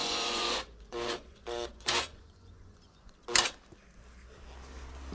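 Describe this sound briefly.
Makita 18V cordless drill-driver driving a screw into a roof verge tile.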